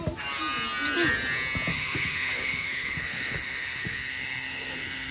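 Battery-powered electric pump running with a steady high whine, moving brake fluid through a trailer's hydraulic brake line into a catch bottle to purge air from the line. It starts at once and cuts off at the end.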